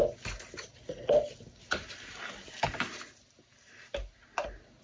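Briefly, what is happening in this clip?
Plastic soap-making containers being handled on a stone countertop.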